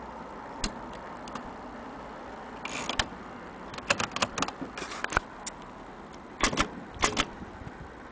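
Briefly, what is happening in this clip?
Vintage Bar-Let portable typewriter being typed on one key at a time, each typebar striking the platen with a sharp clack.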